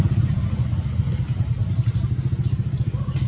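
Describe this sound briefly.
Steady low rumble of an engine running, with a few faint scattered clicks.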